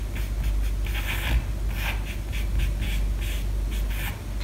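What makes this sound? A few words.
charcoal drawing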